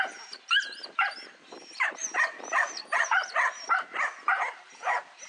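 A dog barking over and over, two or three short barks a second without a break.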